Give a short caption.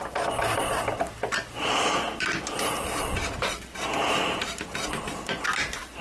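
Screwdriver driving a CPU heatsink's mounting screws down into the motherboard posts, with scattered clicks and scraping of metal and plastic. Between them come three slow swells of heavy breathing close to the microphone.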